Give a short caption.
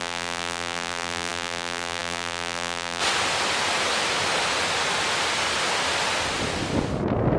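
Steady rushing of a rocky stream, an even hiss with no pauses.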